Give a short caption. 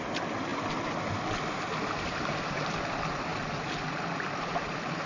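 Steady rushing noise of running water, with a few faint clicks.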